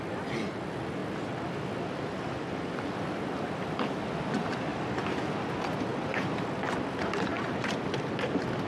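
Steady rushing noise of ocean surf and wind at a fishing pier, with a run of sharp clicks and taps through the second half.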